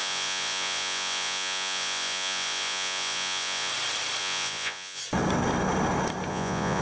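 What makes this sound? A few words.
rain, car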